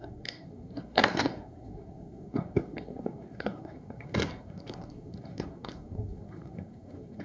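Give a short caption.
A hard plastic blister pack being cut with scissors and pulled apart by hand.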